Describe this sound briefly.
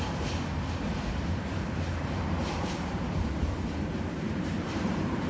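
Steady low rumble of a tram in motion, heard from inside the car, with a few brief higher hisses along the way.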